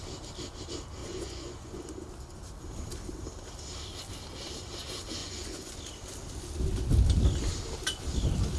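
Outdoor ambience with birds calling faintly, then low rumbling thumps on the microphone for a couple of seconds near the end.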